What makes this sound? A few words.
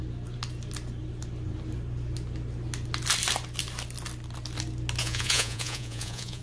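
foil wrapper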